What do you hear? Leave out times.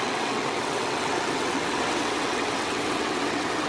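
Dodge pickup's 318 V8 with a one-barrel carburetor running steadily at a raised warm-up idle. Its automatic choke has just opened on its own.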